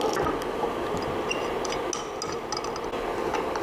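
Scattered light clicks and crackles of fingers peeling the protective sticker off the Creality LD-002R resin printer's screen area, over a steady hum.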